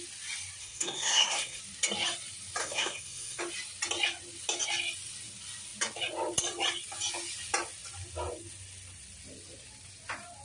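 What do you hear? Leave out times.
Cut vegetables frying with a steady sizzle in a pan, stirred and scraped with a wooden spatula to mix in the just-added spices.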